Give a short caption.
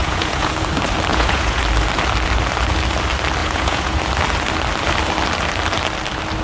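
Steady rain falling, with many small drop ticks on a nearby surface and an uneven low rumble underneath.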